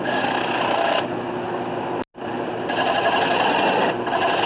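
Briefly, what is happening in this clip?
Bowl gouge cutting into spinning spalted maple on a 1981 Delta lathe.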